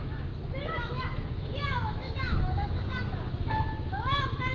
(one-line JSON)
{"title": "瑞穗村, Rueisuei Township - small Town", "date": "2014-10-08 16:26:00", "description": "small Town, Traffic Sound, Children, Next to the Market", "latitude": "23.50", "longitude": "121.38", "altitude": "100", "timezone": "Asia/Taipei"}